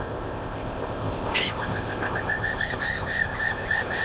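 Steady wash of sea and wind noise. About one and a half seconds in, a bird gives one sharp falling note and then a fast run of short, repeated calls, about five a second.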